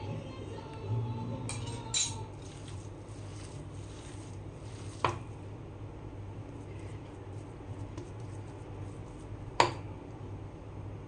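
Hands mixing minced meat in a glass bowl, with three sharp clinks of metal against the glass about one and a half, four and a half and nine and a half seconds in.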